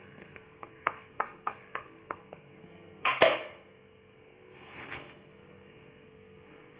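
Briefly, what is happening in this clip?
A plastic cup and wooden spatula tapping against a steel bowl as grated coconut is knocked out of the cup.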